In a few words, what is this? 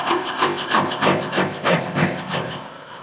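coping saw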